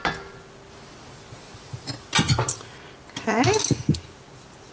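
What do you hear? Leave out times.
Wire whisk stirring thick cream sauce in an enamelled cast-iron pot, a soft scraping.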